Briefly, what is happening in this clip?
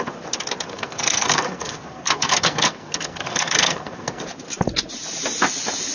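An aluminum car-body panel being riveted to a steel frame: short bursts of hiss from the rivet gun and sharp clicks and clinks of metal being handled, at irregular intervals.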